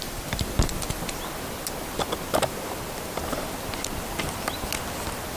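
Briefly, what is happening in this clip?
Small, scattered metal clicks and taps of a folding hex-key tool turning the screws that fix the lens board to a wooden 4x5 field camera, with faint handling noise between them.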